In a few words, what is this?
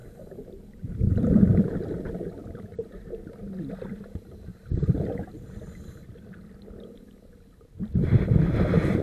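scuba bubbles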